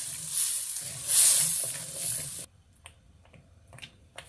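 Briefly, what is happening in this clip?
Spoon scraping steamed chestnut through a metal mesh sieve in short strokes.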